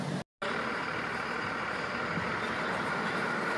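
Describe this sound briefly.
Downtown street traffic: a steady wash of passing vehicles and engine hum.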